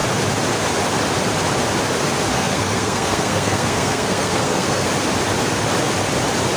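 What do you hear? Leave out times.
Fast-flowing mountain stream rushing over boulders: a steady, unbroken rush of water.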